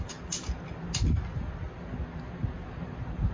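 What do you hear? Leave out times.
Irregular metal clicks and light knocks from a socket wrench being fitted and worked on the cylinder head nuts of an air-cooled VW 1600cc engine, during the first 7 ft-lb torque pass.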